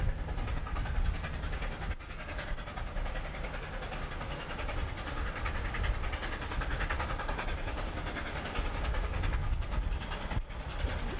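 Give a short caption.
Nickel Plate 2-8-4 Berkshire steam locomotive No. 765 and its train running along the line.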